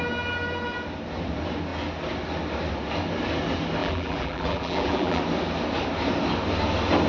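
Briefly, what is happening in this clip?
Steady rumble and hiss of passing vehicles.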